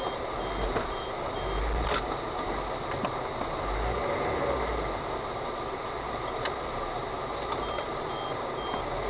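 Isuzu Bighorn 4x4 engine running as it crawls off-road over rough ground, a steady rumble with a few sharp knocks. A faint high beep repeats in two short runs, about half a second in and near the end.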